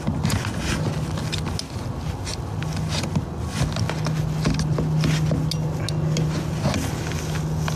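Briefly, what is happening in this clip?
Scraper and knife blade cutting and prying old sealant from around an RV roof skylight: irregular sharp scrapes and clicks.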